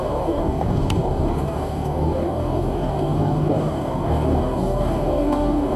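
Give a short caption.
Engine of an off-road 4x4 running steadily in a low, even hum as it crawls along a rough forest track, with a few short knocks and rattles from the vehicle.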